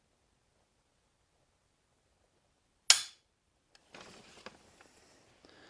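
Barrett MRAD's two-stage trigger breaking under a trigger pull gauge: a single sharp dry-fire click about three seconds in, at a pull of about three pounds two ounces. Faint handling rustle follows.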